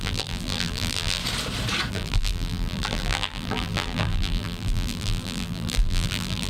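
Crinkling and rustling of trading-card packaging, foil pack wrappers and a card box, being handled and opened, with occasional dull handling thumps on the table.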